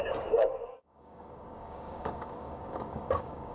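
A man's voice over a two-way radio giving crane directions, ending about a second in; after a brief drop to silence, a faint steady background hum with a few light clicks.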